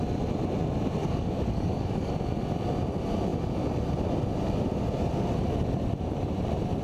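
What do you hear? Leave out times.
Motorcycle engine running at road speed along a winding road, its pitch rising and falling with the throttle, under a heavy rumble of wind on the microphone.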